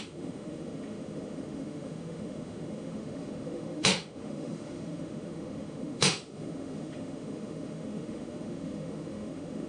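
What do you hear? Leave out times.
Hammer striking a blacksmith's butcher chisel held against hot steel in a vise, cutting the tooth line of a forged animal head.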